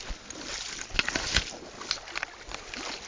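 Water sloshing and splashing with scattered knocks and clatters, from someone moving through shallow flooded marsh water.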